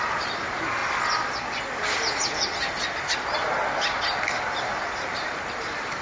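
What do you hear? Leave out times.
Eurasian tree sparrows chirping, many short high chirps scattered throughout, over a steady outdoor background hiss.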